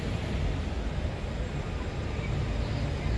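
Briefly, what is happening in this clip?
Steady low rumble of city street traffic, with a Luas light-rail tram approaching along the street tracks and buses nearby.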